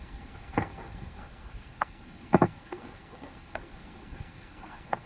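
A few light clicks and taps from hands handling a spinning rod and its line close to the microphone, spaced irregularly. The sharpest comes about two and a half seconds in, with a quick pair near the end.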